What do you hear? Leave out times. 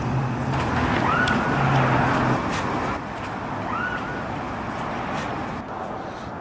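Outdoor alley ambience: a steady low hum and rushing noise like distant traffic.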